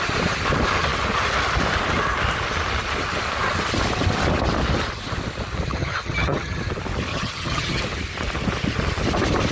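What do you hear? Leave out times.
Small waves lapping and washing on a sandy shore, with wind buffeting the microphone in gusts. There are a few brief louder splashes.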